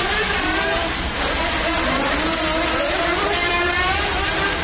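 Electric RC touring cars running, their motors whining and rising and falling in pitch again and again as they accelerate and slow.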